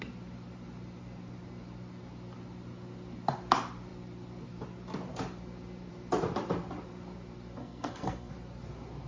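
Kitchen work while coffee is made: a steady electrical hum from an appliance under a handful of scattered knocks and clacks. The sharpest knocks come about three and a half seconds in, and a short cluster follows a few seconds later.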